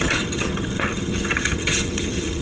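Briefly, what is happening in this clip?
Newspaper pages being handled: scattered fingertip taps on the newsprint and short rustles of the paper.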